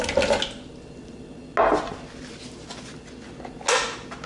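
Cut strawberries and kiwi tumbling out of a glass bowl into a blender jar with a brief clatter. Then hard kitchenware knocks sharply twice on the counter, about two seconds apart.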